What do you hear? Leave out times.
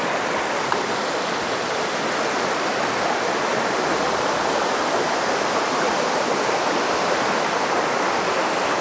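Steady loud rush of river water and a waterfall.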